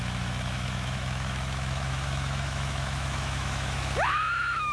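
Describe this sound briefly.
Farmtrac 60 EPI tractor's diesel engine running steadily at low revs.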